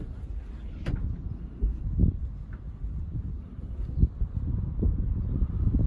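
Low, uneven rumble of wind buffeting the phone's microphone, with handling noise as the phone is swung around. A sharp knock comes at the start and another about half a second in.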